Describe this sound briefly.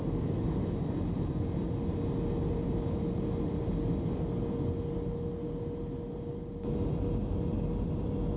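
Jet airliner cabin noise at a window seat on approach: the steady rumble of the engines and rushing airflow, with a steady engine hum.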